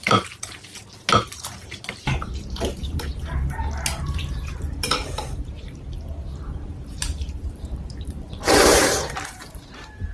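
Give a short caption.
Close-miked eating sounds.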